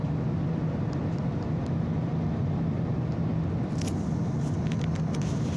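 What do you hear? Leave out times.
Steady cabin noise of an Airbus A320-214 airliner on approach: its CFM56 turbofan engines and the airflow over the fuselage give a loud, even rush with a faint steady hum.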